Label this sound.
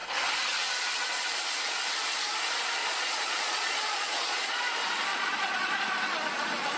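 ice auger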